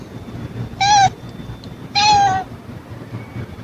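Domestic cat meowing: two high meows, a short one about a second in and a slightly longer one a second later, with another starting at the very end.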